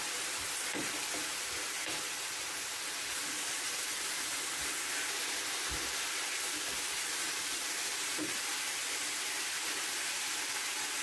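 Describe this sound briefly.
Chopped onion frying in oil in a non-stick pan, a steady sizzle stirred with a wooden spoon that taps the pan now and then.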